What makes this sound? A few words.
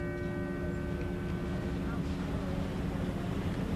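church bell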